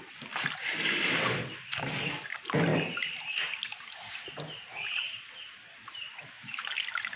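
Hands swishing and sloshing water in a plastic basin while washing mushrooms, with water trickling back into the basin as pieces are lifted out. The swishes come irregularly, the strongest about a second and two and a half seconds in.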